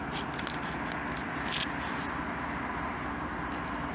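Steady low rumble of an approaching BNSF freight train, with a few short sharp ticks in the first two seconds.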